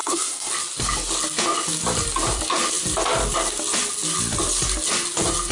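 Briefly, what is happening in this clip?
Wooden spatula stirring and scraping raisins, green chillies and grated ginger around a small non-stick pan in hot oil, in irregular strokes and taps over a light sizzle.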